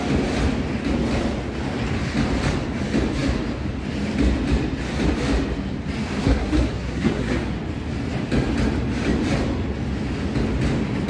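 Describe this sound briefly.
A long freight train of loaded open-top wagons rolling past at steady speed, its wheels clattering over the rail joints in a continuous run of knocks.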